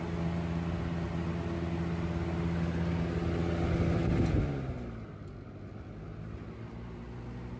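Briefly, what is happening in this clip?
1995 Windmere (Lakewood) box fan: a few clicks.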